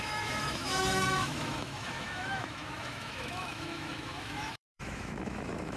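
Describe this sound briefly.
Horns tooting in long held notes over busy street noise.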